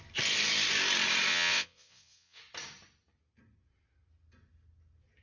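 Power tool spinning an 18 mm socket on a rear shock absorber bolt: a short blip, then a steady run of about a second and a half, followed by a couple of light knocks.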